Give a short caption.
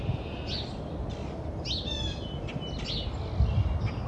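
Southwest Boeing 737-700 jet airliner with CFM56-7B turbofans passing high overhead.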